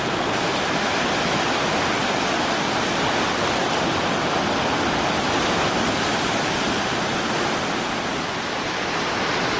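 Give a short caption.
Lake Michigan waves breaking on a sandy beach: a steady, unbroken rush of surf.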